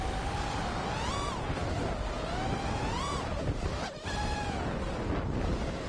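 FPV quadcopter's brushless motors whining, the pitch rising and falling with the throttle, over heavy wind rush on the onboard camera's microphone. The whine drops out briefly about three and a half seconds in, as the quad flips upside-down, then comes back.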